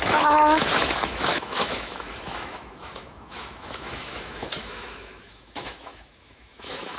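A person's voice speaking briefly at the start. Then a long quiet stretch with a few faint, scattered taps, and a short bit of voice again near the end.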